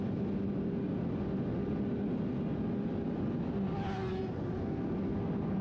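Sport motorcycle engine running steadily at speed, heard from on board with wind rushing past. A brief higher-pitched sound rises over it about three and a half seconds in.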